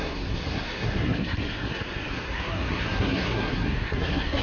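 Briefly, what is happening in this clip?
Mountain bike riding fast over wooden boardwalk and plank berms: a steady rumble of tyres on the planks and rattling of the bike, mixed with heavy wind noise on the action camera's microphone.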